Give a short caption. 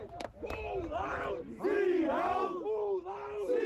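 A football team shouting a chant together in a pregame huddle.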